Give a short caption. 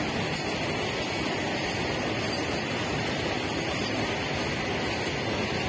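Loaded BOXNHL open coal wagons of a freight train rolling past close by: a steady, unbroken rush of wheels on rail.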